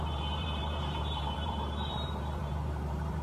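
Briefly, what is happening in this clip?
A steady low mechanical hum.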